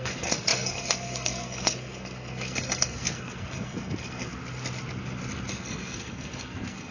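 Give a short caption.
A motor vehicle's engine running with a steady low hum, under street noise.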